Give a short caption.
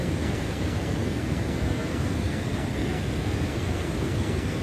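Steady, even rushing noise with no words.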